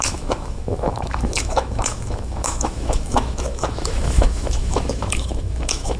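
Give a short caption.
Close-miked chewing and biting of spicy mutton boti (large intestine) with khichdi, eaten by hand: a dense run of wet mouth clicks and smacks.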